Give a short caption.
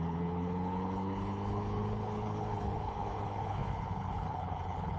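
Motorcycle engine running under way at low town speed.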